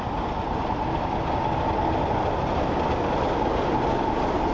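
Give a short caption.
BR Class 33 diesel locomotive running with its train of coaches.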